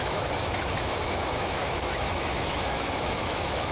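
Steady outdoor background noise: a low rumble with a faint hiss above it and one or two faint ticks, with no distinct source standing out.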